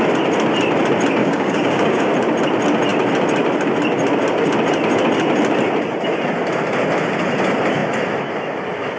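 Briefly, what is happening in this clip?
British Rail Class 37 diesel locomotives passing with their trains: the engine runs and the wheels clatter over the rail joints.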